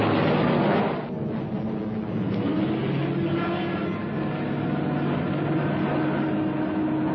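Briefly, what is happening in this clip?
Propeller aircraft engines droning, the pitch falling as one passes.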